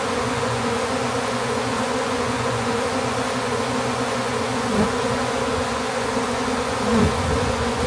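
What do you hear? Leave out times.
A honey bee swarm buzzing: the steady, dense hum of many bees flying around the cluster, with a few faint knocks and rustles.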